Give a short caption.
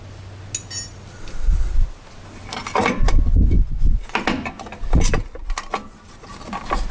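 Steel drum-brake springs and hardware clinking and rattling against the backing plate as they are fitted by hand.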